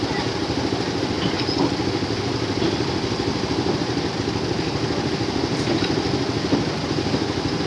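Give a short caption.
Motorbike engines idling while a passenger train rolls slowly past, a steady mix of engine noise and rolling rumble.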